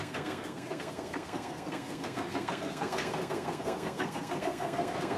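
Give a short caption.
Newly installed garage door opener driving a sectional garage door upward: the motor running with clicking and rattling as the door travels, during setting of its travel limits.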